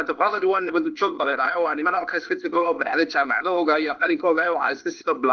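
A man talking without a break.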